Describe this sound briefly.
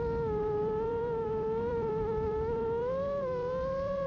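Whine of an FPV drone's motors, its pitch rising and falling continually as the throttle is worked through the turns, over a low rumble.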